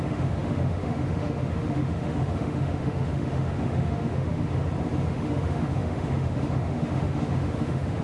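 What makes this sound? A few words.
wind, engine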